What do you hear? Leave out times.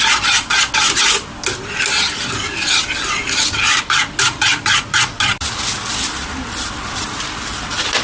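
Wire whisk beating cream into a milk mixture in a coated cooking pot.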